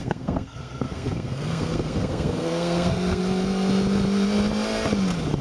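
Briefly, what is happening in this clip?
Honda CBR600 F2's inline-four engine running under way, heard from the rider's seat.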